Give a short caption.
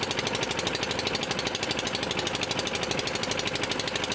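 Small diesel engine of a wooden country boat running steadily under way, a fast, even chugging with a steady hum over it.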